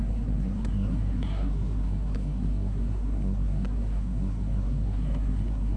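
Steady electrical mains hum, with about five faint, light clicks of small metal parts being handled in an open motorcycle engine crankcase.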